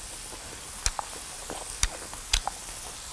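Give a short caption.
Pork chops sizzling on a tabletop grill pan: a steady hiss with scattered sharp pops and crackles of spitting fat.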